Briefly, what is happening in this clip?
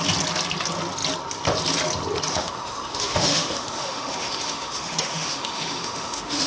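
Tap water running into a stainless steel sink while a vacuum cleaner floor head is rinsed and scrubbed by hand.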